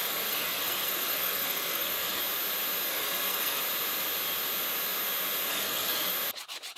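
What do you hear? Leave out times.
A small rotary tool with a sanding drum runs against a wooden hammer handle, a steady grinding hiss with a thin high whine.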